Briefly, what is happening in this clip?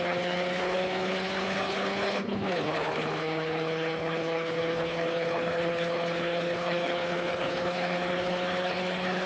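Fiat barchetta's 1.75-litre four-cylinder engine pulling hard under load, its note climbing slowly through the gears, heard from inside the open cockpit.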